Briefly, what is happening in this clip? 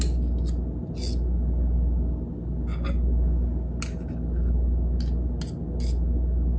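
Two metal spoons clicking and scraping against each other, the mixing bowl and the sheet pan while scooping soft cream cheese filling into dollops: about ten sharp clicks at irregular intervals. A steady low hum runs underneath.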